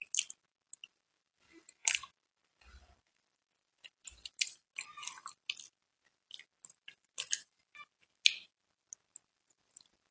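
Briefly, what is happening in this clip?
A person chewing gulab jamun close to the microphone: irregular, soft mouth clicks and smacks with short pauses between them.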